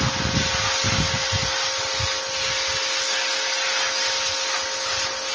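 Pressure washer running, its water jet spraying on the slats of a wooden garden table: a steady hiss with a steady machine hum under it.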